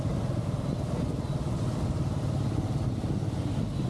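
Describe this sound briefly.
A small motor vehicle engine running steadily close by.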